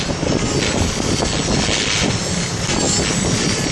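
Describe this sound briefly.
A 450-size electric RC helicopter flying overhead.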